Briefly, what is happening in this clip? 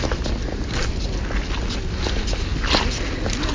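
Footsteps walking over a field of soil and young crops.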